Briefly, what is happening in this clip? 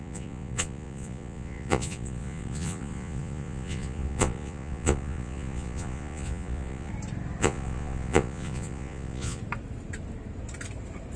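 A large knife chopping carp on a wooden stump block.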